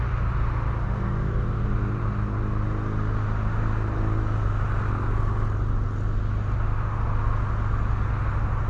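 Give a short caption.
Steady low rumble of a car heard from inside its cabin as it creeps forward in slow traffic, with no sharp events.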